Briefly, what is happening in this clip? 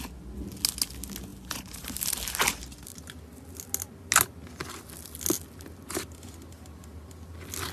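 White slime packed with foam beads being pressed and stretched by hand, making dense crackling and popping.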